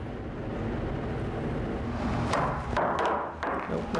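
Pool balls knocking together on a billiard table: a cluster of sharp clicks with a rattling clatter starting about two and a half seconds in, after a stretch of low steady background noise.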